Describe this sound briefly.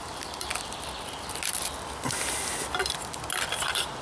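Knife blade scraping pine resin off a wound in a pine trunk into a small metal tin held just below, in a series of short, irregular scrapes and clicks.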